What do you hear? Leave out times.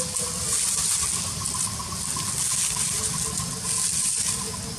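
Dry grass and leaves rustling in short crisp bursts as a newborn macaque squirms on them.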